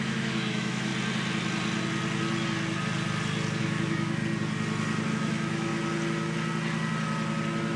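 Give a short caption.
Stand-on commercial mower running steadily as it mows an overgrown lawn: a constant engine hum with the rushing noise of the spinning blades.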